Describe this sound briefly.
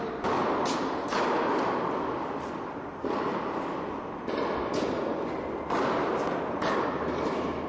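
Tennis balls struck back and forth with rackets in a warm-up rally, about seven sharp hits, each ringing out in the echo of a large indoor tennis hall.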